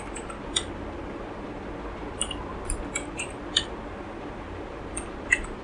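Computer keyboard typing: irregular keystroke clicks in short clusters with pauses between them.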